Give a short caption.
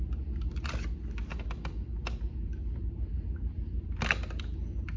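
Light clicks and taps of a nail polish bottle and its brush cap being handled.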